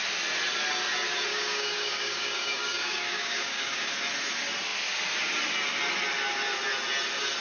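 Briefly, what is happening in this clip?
Electric angle grinder grinding sheet steel, running continuously. Its whine sags as the disc is pressed into the metal and rises again when it is eased off, several times over.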